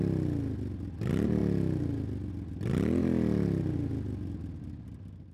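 Motorcycle engine revved three times, about a second and a half apart: each time the pitch climbs fast, then sinks slowly as the revs drop. The last rev fades away to silence near the end.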